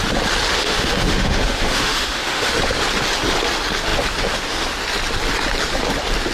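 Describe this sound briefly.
Gravel bike on 650b Panaracer GravelKing tyres rolling over a rocky gravel trail: a steady rush of tyre and wind noise, dotted with many small crunches and rattles from stones and the bike.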